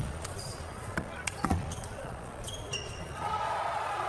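A plastic table tennis ball gives a few sharp, irregular clicks as it is struck and bounces. About three seconds in, a rise of crowd voices comes in.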